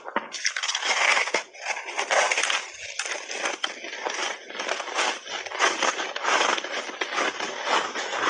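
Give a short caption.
Ice being bitten and chewed close up: blocks of frozen ice coated in matcha tea powder cracking and crunching between the teeth in a dense, irregular run of sharp crunches with a few short lulls.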